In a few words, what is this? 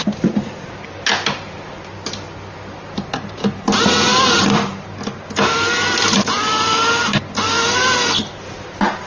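cordless drill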